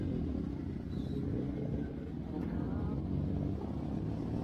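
Motorcycle engines running steadily while riding in a group, heard from the rider's own bike, under a haze of road and wind noise.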